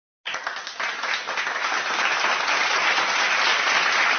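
Crowd applause, many hands clapping. It starts suddenly about half a second in, swells over the next second, then holds loud and steady.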